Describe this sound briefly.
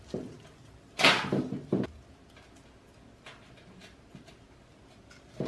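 Potting soil rustling and terracotta pots knocking and scraping on a galvanized metal tub as houseplants are repotted by hand, in scattered bursts with a few light clinks.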